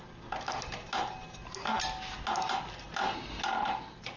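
Repeated sharp metallic clinks, some with a brief ring, as pliers work the spindle nut on a Mustang II front hub and drilled, slotted brake rotor.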